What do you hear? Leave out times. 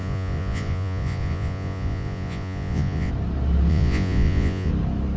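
Hands and a screwdriver working on the metal frame of a copier fuser unit: about half a dozen scattered light clicks and taps.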